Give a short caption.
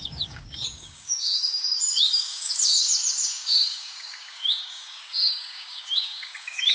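Easter Egger chicks peeping continually, many short high chirps, with faint clicks.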